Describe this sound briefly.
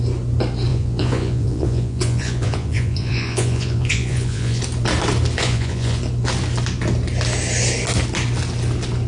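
A boy chewing crunchy spicy chips.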